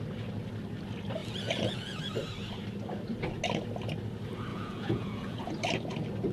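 Steady low hum of the fishing boat with water slapping against the hull, broken by a few short sharp knocks and a high wavering chirp about one and a half seconds in.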